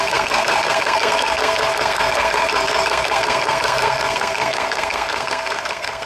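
Wooden blacksmith automaton running: its mechanism makes a rapid, even clatter of ticks over a steady hum, fading out near the end.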